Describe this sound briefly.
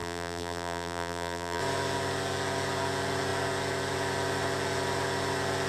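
Quicksilver ultralight's engine and propeller running at a steady speed with the aircraft standing still, even throughout with no stumble or change in pitch.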